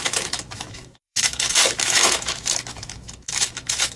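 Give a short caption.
Foil trading-card packs (2022 Panini Optic football) being torn open and handled, with the cards flicked through between them.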